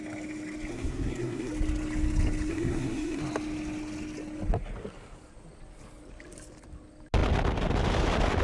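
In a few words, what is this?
motorboat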